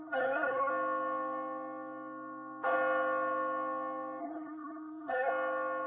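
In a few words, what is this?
church bell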